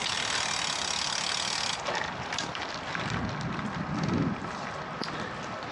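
Canyon Endurace CF SLX carbon road bike being ridden: a steady rush of wind and tyre noise, with a few sharp clicks and a low rumble swelling about halfway through.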